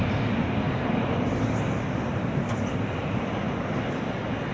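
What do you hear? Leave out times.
Airbus A320-214's two CFM56-5B turbofan engines at takeoff power as the airliner lifts off and climbs away.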